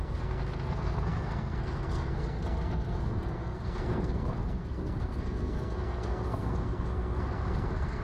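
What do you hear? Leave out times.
1950s VW bus's air-cooled flat-four engine running steadily as the bus drives a rough dirt trail, with a deep rumble and many small rattles and clicks throughout.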